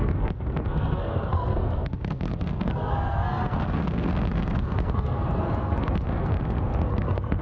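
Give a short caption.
Aerial fireworks shells bursting in quick succession: many sharp cracks and bangs over a continuous low rumble.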